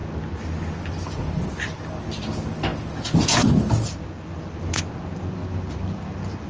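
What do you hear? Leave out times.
A kitten climbing and jumping about wooden furniture.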